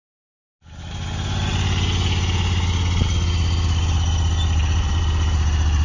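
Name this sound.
UTV engine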